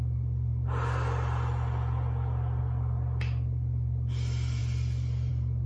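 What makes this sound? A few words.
breathing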